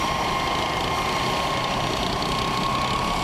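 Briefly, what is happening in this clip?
M109 155 mm self-propelled howitzer on the move: its Detroit Diesel V8 two-stroke engine running under load with tracks and running gear clattering. The engine note steps up and down several times as it drives.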